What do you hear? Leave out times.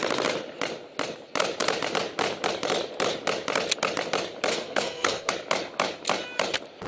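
Rapid, sustained gunfire at close range.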